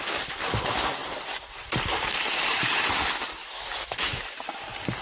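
Dry plantain leaves and undergrowth rustling and crackling as someone pushes through them, with several sharp snaps; loudest about two and a half seconds in.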